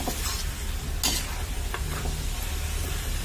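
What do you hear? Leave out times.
Pork ribs sizzling in rendered pork fat in a metal wok.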